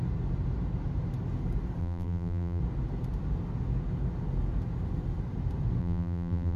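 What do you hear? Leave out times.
Steady low rumble of a car cruising on a wet motorway, heard from inside the cabin: tyre and road noise with the engine underneath.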